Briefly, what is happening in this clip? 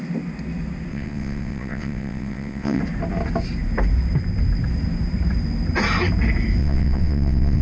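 Toronto streetcar pulling away from a stop, heard from inside.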